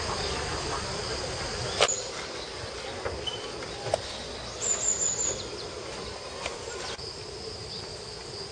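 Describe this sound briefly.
Steady high-pitched insect chorus.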